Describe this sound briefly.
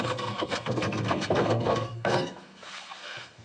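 Greensand being broken out of a wooden molding flask around a freshly poured aluminum casting: damp sand scraping, crumbling and rasping, with the wooden frame rubbing and knocking.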